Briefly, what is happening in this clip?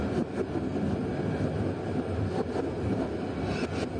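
Train running along the line, heard from on board: a steady, loud rumble of wheels on rails with a few faint clicks.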